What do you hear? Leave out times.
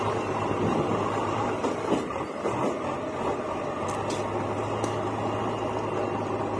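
Steady engine drone of vehicles on the move: a JCB 3DX backhoe loader driving along the road just ahead, mixed with the engine and road noise of the vehicle carrying the microphone.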